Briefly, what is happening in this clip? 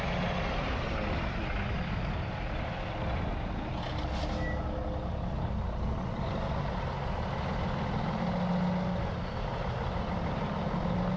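Diesel engine of a 2007 Kenworth T800 quad-axle dump truck idling steadily.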